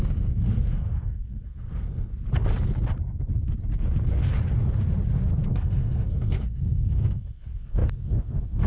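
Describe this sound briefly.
Strong wind buffeting the camera microphone: a loud, gusty low rumble that swells and drops.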